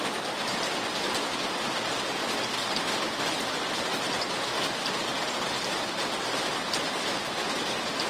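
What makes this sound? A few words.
rain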